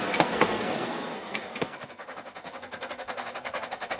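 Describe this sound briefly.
Narrow gauge steam locomotive working, a fast, even run of exhaust beats that grows steadily louder as the train approaches.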